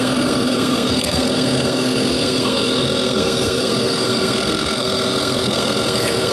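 Motorised disco-ball party lights running, giving a steady electric hum of several tones; the lowest tone fades about halfway through, and there are two faint clicks.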